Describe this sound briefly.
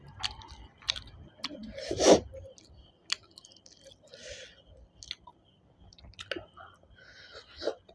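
Close-miked chewing and mouth sounds of a person eating rice mixed with chicken curry by hand: soft wet smacks and clicks.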